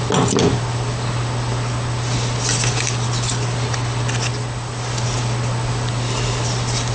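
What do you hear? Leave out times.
Flush cutters snipping the unused legs off a small six-pin optocoupler chip.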